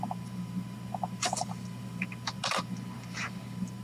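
A few sharp clicks, the loudest about two and three-quarter seconds in, over a steady low electrical hum and faint double ticks that recur every half second to a second.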